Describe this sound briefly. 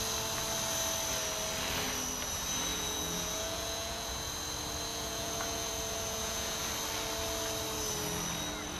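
Electric Blade 450 3D RC helicopter flying: a steady whine from its brushless motor and rotor, its pitch stepping up and down as the machine manoeuvres.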